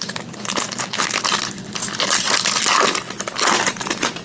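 Foil wrapper of a trading-card pack crinkling as it is handled and torn open, the loudest crackle about three and a half seconds in.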